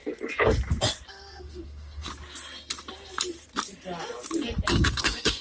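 Plastic action figure being handled: scattered clicks and knocks of hard plastic, in a dense cluster near the end, with a faint, unclear voice in the middle.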